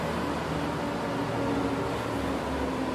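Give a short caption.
Zamboni ice resurfacer running steadily: a constant low engine hum under an even hiss, its tone shifting slightly now and then.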